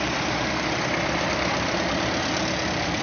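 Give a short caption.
Engines of red International Harvester farm tractors, including a Farmall, running steadily at a low, even speed as they drive past.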